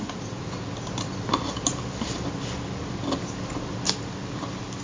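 About half a dozen light, scattered clicks and scrapes of a scalpel blade and fingers on the metal body of a Kodak Retina II camera, as the leather covering is prised off the bottom plate, over a faint steady hum.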